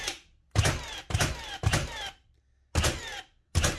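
Milwaukee M18 Fuel brushless cordless 30-degree framing nailer firing nails into a wooden stud in triple-shot mode with the trigger held down: six sharp shots in quick succession, each followed by a short falling whine.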